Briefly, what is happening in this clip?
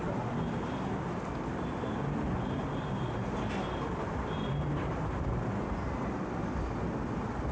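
Steady background noise in a room, with faint, indistinct short sounds over it and no clear speech.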